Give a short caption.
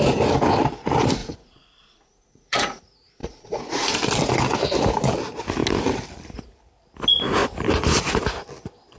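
Scissors cutting through the tape on a cardboard shipping box, with the box and plastic packaging being handled: scraping, rustling and crinkling in irregular bursts with silent gaps between, and a few sharp clicks.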